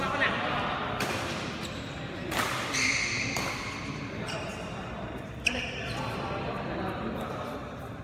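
Badminton rally on an indoor court: racket strikes on the shuttlecock, the sharpest about five and a half seconds in, and shoes squeaking and stepping on the court floor, with voices echoing in the hall.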